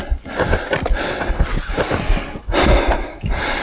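A person breathing hard, with scattered small clicks and rustles of a mountain bike being handled.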